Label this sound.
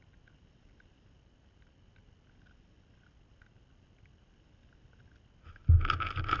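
deer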